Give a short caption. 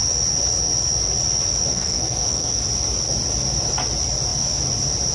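Steady high-pitched chorus of night insects singing without a break.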